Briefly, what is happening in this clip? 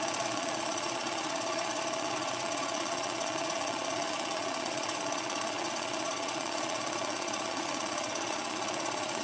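Film projector running steadily: a fast, even mechanical clatter with a constant tone.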